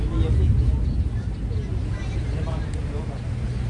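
Wind rumbling steadily on the microphone, with faint voices in the background.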